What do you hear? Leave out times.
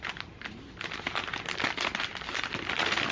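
Brown paper gift bag crinkling and rustling as it is handled and pulled open.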